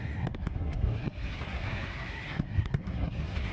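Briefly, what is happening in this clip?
Aerial fireworks display.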